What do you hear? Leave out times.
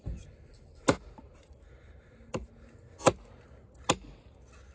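A Kobalt 14-inch camp axe chopping a notch into a log.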